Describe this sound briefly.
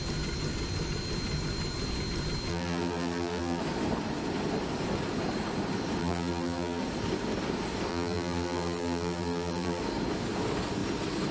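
Steam locomotive running along the track, heard from a camera held outside the cab window: a steady, loud rumble of the engine, running gear and rails.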